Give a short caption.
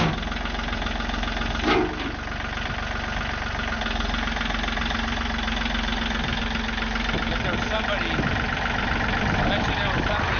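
John Deere compact tractor's diesel engine running steadily while its front loader carries a steel dumpster.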